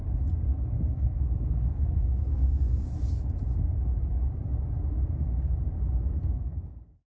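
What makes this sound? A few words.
van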